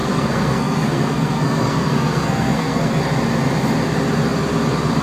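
Steady low rumble and hum inside a passenger train carriage.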